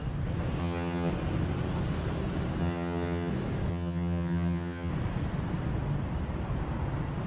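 Road traffic: cars and motorcycles running past on a busy street, a steady rumble.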